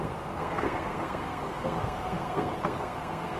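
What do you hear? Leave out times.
Enshu Railway 2000-series electric train running on the line, heard from just behind the driver's cab: a steady rumble of wheels on rail, with a few faint clicks.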